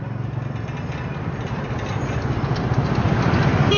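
Tuk-tuk's motorcycle engine running under way with steady road rumble, growing louder in the second half. Near the end a vehicle horn gives a few quick beeps.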